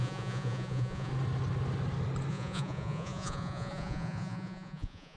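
Snowmobile engine running steadily, then dying away over about a second, five seconds in; a few small knocks follow.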